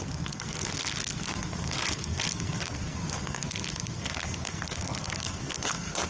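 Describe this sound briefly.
Long-tailed macaque handling and eating food.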